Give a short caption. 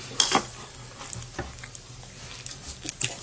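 Old English Sheepdog puppies moving about on bedding in a whelping box.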